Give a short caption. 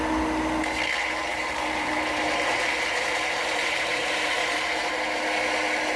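Belt grinder running with a steel knife blade held against the belt, grinding the blade's profile.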